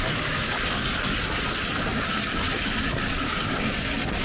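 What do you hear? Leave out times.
Water running steadily, an even splashing hiss.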